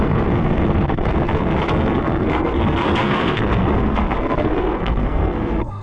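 Loud, overdriven rushing noise of a moving car as picked up by a dashcam microphone: wind and road noise. It drops off suddenly about five and a half seconds in to a much quieter road hiss.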